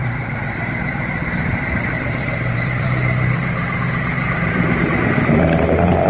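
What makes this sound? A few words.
truck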